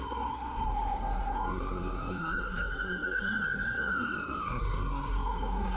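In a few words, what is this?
fire engine siren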